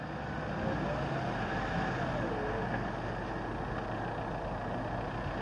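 Vehicle engines idling steadily with a low rumble: a New Holland tractor's diesel and the cars stopped behind it.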